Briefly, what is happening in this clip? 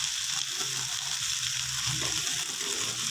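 Sliced brinjal (eggplant) sizzling in hot oil in a pan with a steady hiss as it is stirred with a spoon.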